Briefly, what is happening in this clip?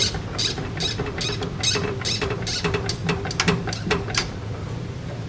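Floor jack being pumped to lift a 4-link rear axle through its suspension travel.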